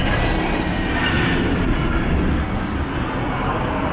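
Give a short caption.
A train passing.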